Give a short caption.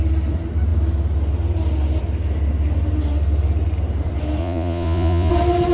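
Amtrak passenger train's stainless-steel coaches rolling past close by.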